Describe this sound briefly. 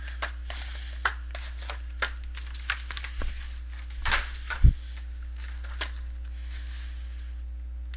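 A foil trading-card pack being handled and torn open.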